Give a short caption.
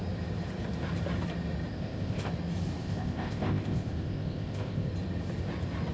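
Semi-automatic two-piece carton folder gluer running: a steady low hum under a continuous rattling clatter, with irregular clicks as corrugated cardboard pieces are fed through and carried along the machine.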